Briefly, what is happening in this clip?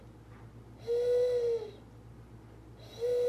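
A mourning dove's call, imitated by a person.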